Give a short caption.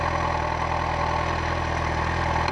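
Motorcycle engine idling steadily, picked up close to the rear wheel.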